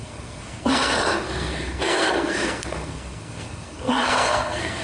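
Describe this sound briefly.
A woman breathing hard with exertion through a set of ab crunches.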